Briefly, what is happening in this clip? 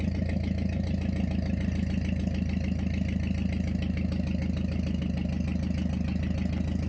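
Ford 8N tractor's four-cylinder flathead gas engine idling steadily, freshly started.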